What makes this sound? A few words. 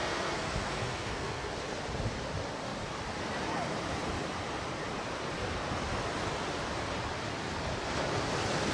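ocean waves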